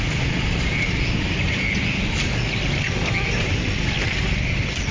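Outdoor ambience: a steady low rumble and hiss, a faint high chirring, and a few light clicks.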